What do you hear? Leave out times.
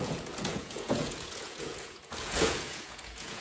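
Unboxing a cardboard IKEA flat-pack furniture box by hand: irregular thuds and knocks of cardboard and parts.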